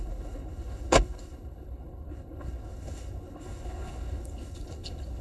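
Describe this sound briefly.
Low steady rumble of a car engine idling, heard from inside the cabin, with rustling and a few sharp knocks as the driver moves about in her seat.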